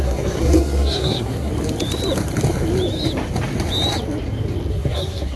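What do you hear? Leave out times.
A flock of racing pigeons cooing, many low coos overlapping without a break. A few short, high chirps come through now and then.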